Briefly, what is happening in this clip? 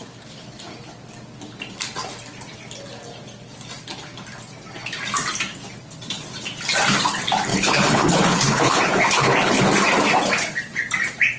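Ducklings peeping in a bathtub of water, with bursts of splashing.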